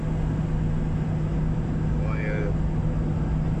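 Cabin noise inside a Ford Transit 2.4 TDCi diesel van on the move: a steady low road-and-engine drone with a constant hum.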